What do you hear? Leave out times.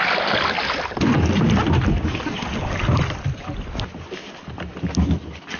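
Water splashing and sloshing around a capsized sea kayak as the paddler gets back into it, in uneven bursts, with gusts of wind buffeting the action camera's microphone.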